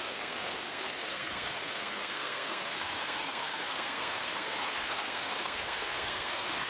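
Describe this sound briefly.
Multi-tiered waterfall cascading over rock: a steady rush of falling water.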